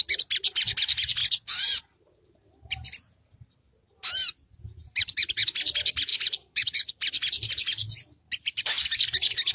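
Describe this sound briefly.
Small songbird singing in repeated bursts of rapid, high twittering, with short pauses between phrases.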